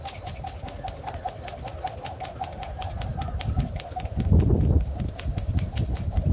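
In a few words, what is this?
skipping rope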